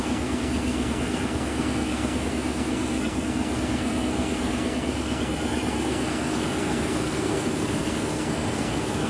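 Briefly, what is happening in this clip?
Ship's diesel engines running steadily in the engine room: a loud, even drone with a constant hum and no change in pace.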